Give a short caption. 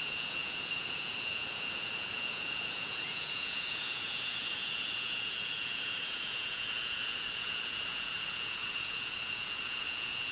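F-15C Eagle turbofan jet engines running on the ground at idle: a loud, steady, high-pitched whine over a constant rush of jet noise.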